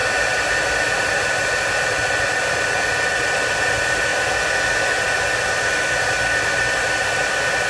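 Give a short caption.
Embossing heat gun running steadily: a fan hiss with a constant high whine, heating embossing powder until it melts.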